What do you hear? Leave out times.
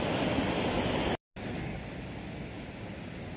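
Water rushing over a low river weir: a steady, even wash of churning white water.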